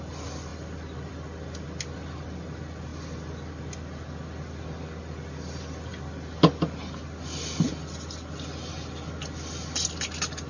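Steady low hum of the workshop room, with a sharp knock about six and a half seconds in and a softer one about a second later as the plastic CA glue bottle is set down on the workbench. Light scratchy handling noises follow near the end as a hand moves over the guitar neck.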